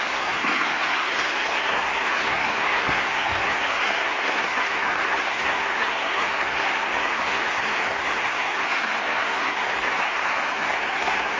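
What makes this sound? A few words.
applause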